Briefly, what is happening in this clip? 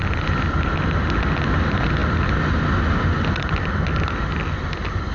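Motorcycle running along a road with tyre and wind noise.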